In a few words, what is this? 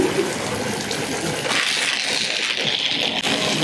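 pouring water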